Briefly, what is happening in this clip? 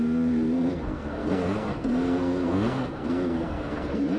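Yamaha YZ250X 250cc two-stroke single-cylinder dirt bike engine running under constant throttle changes. It revs up and down over and over, with several brief drops where the throttle is chopped.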